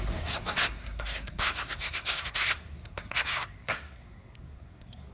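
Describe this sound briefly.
The plastic tip of a glue bottle rubbed rapidly back and forth over a 3 mm backing board, spreading glue.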